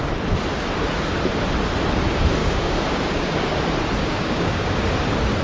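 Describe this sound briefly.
Wind buffeting the microphone over sea washing against the rocks, a steady rushing noise.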